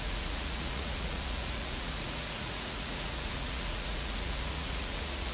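Steady static hiss from the blank end of a videotape playing back, with a low electrical hum beneath it.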